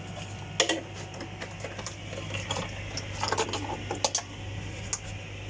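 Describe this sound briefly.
A few light clicks and taps of kitchen items being handled by the stove, scattered irregularly over a steady low hum.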